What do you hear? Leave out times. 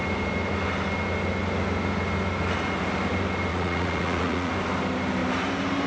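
Diesel farm tractors running as they drive slowly past one after another, a steady engine drone.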